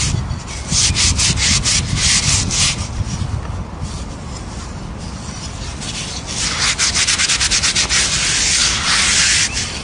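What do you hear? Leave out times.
Metal wire scouring pad scrubbing the glazed surface of a smoke-fired raku ceramic piece: quick back-and-forth scraping strokes in several bursts, with short pauses between them.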